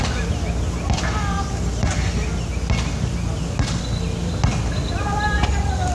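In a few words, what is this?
basketball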